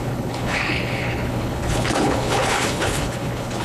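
Cardboard and plastic wrap rustling and scraping as boxed tools are handled on a pallet, loudest about two seconds in, over a steady low hum.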